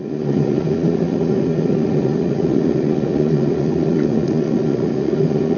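Red-hot rebar steel blade quenching in vegetable oil: the oil bubbles and sizzles steadily around the hot metal.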